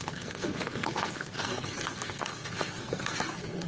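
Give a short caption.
Dry red dirt crumbled by hand into a basin of muddy water: gritty crumbs trickling and dropping into the water, wet mud sloshing and squelching between the fingers, with scattered sharp crunches.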